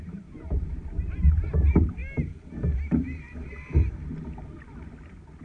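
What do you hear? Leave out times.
Six-person outrigger canoe being paddled at sea, heard from the steering end.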